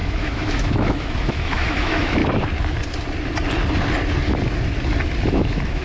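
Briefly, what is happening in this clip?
Mountain bike ridden fast over rough trail: wind buffeting the camera's microphone, with the bike rattling and knocking over bumps.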